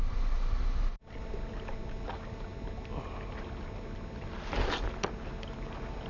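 Low steady car-cabin hum for about a second, then a cut to steady sea wind on the microphone. A spinning rod is cast with a short whoosh and a sharp click just after, about five seconds in.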